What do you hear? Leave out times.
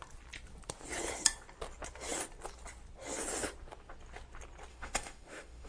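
Close-up eating sounds of spicy bibim noodles (wheat somyeon and Chinese glass noodles) being slurped and chewed, with a handful of short loud slurps.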